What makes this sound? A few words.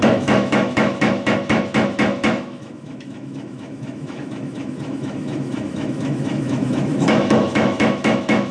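power hammer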